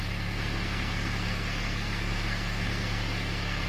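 Ram 5500's 6.7L Cummins inline-six turbodiesel idling steadily, heard from inside the cab, running without stumbling on its freshly replaced and primed fuel filters.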